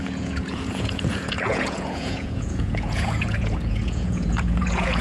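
A few light splashes in shallow water, roughly one and a half and four and a half seconds in, over a steady low hum that grows louder in the second half.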